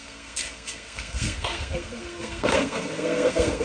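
Indistinct background speech in a small room, with a few short clicks and knocks and a low rumble underneath.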